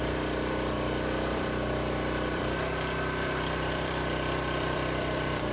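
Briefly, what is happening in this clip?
Built-Rite hydraulic log splitter's small gas engine running steadily under load, with a steady high whine above it, while the ram pushes logs through the wedge.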